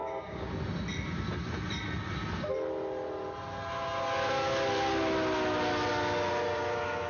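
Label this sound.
train horn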